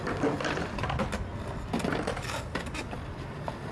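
Skateboard on rough concrete: wheels rolling, broken by a string of sharp, irregular clacks and knocks of the deck and wheels hitting the ground.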